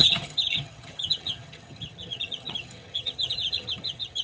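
Seventeen-day-old chicks peeping: a steady run of short, high peeps. There is a brief clatter near the start from the wire-mesh cover being set on their tub.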